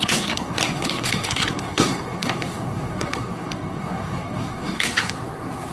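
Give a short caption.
A printed thermal paper receipt being gripped and pulled from a thermal receipt printer.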